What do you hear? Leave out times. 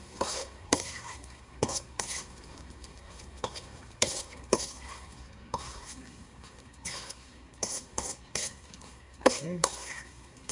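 Raw chicken pieces being mixed with spices and wet green seasoning in a stainless steel bowl: squelching, with irregular knocks and scrapes against the metal.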